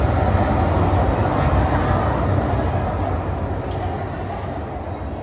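Indoor waterfall's steady rushing and rumbling noise, deep and even, fading out over the last few seconds.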